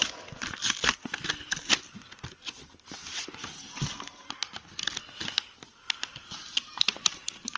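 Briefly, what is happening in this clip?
Clear plastic blister pack on its card backing crinkling and crackling as it is pried and torn open by hand, with many irregular sharp snaps.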